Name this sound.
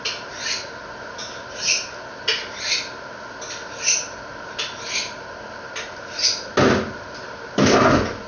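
kitchenware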